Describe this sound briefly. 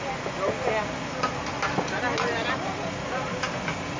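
Busy outdoor food-market ambience: a mix of background voices from shoppers and vendors, occasional clinks and clatter, and a steady low hum underneath.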